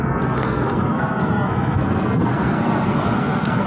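Steady road and engine noise of a moving car, heard inside the cabin, with a couple of light knocks about halfway through.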